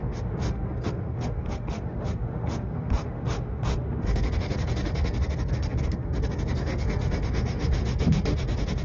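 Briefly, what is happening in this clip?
Graphite pencil scratching on textured drawing paper, laying down quick back-and-forth hatching strokes and longer sweeping lines without pause.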